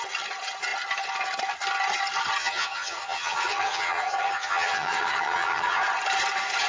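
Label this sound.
bottle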